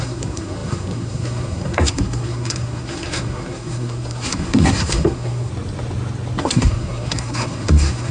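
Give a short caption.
Mastiff puppies moving about in a wooden whelping box: paws pattering and scrabbling on blankets and boards, with a few scattered knocks.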